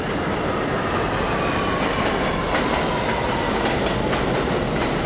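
R68 subway train entering a station and running past on the rails: a loud rumble with a whine that slides down in pitch. About halfway through, repeated wheel clicks over rail joints join in.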